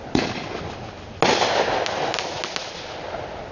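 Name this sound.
fireworks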